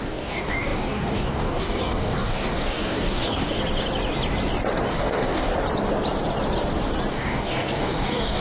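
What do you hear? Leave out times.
Outdoor birdsong ambience.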